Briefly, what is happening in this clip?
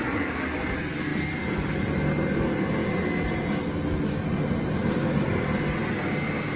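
A 6,000-lb electric winch on a 1946 Willys CJ2A Jeep runs steadily under load, its motor and gears whirring as it pulls the Jeep, whose engine is off.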